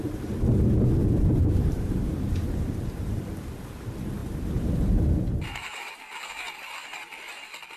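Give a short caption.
Rain falling steadily.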